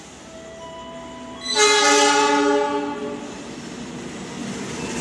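CC 206 diesel-electric locomotive sounding its horn in one blast of about a second and a half, starting about one and a half seconds in. The rumble of the locomotive and its coaches then grows louder as the train runs through the station without stopping.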